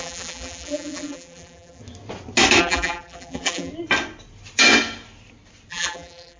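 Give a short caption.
Perforated steel spatula clanking against a stainless steel plate as a cooked omelette is slid onto it.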